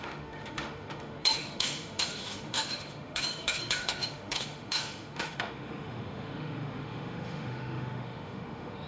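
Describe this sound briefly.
A run of about a dozen sharp metallic clinks and taps with a ringing edge, preceded by a single strike, over a steady low hum.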